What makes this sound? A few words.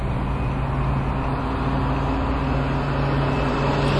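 car interior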